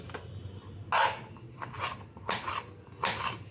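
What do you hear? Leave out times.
Small kitchen knife chopping green chillies on a plastic cutting board.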